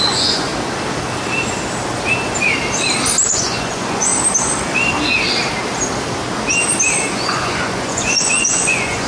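Small birds chirping, short high calls repeating every second or two, over a steady hiss of forest ambience.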